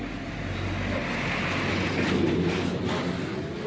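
A vehicle going past, its rumbling noise swelling to a peak late on and then falling away.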